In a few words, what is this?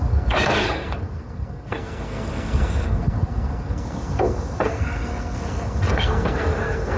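drilling rig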